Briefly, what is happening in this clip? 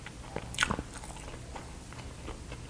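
Close-up chewing of crispy baked pork belly skin.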